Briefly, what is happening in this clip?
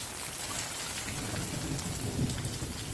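Heavy rain falling steadily with a constant hiss.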